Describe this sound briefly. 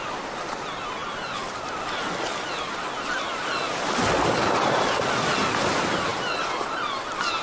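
Sea waves washing in steadily.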